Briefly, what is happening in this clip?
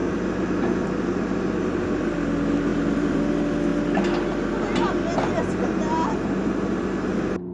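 Case Extendahoe backhoe loader's diesel engine running steadily, its pitch shifting as the hydraulics take load.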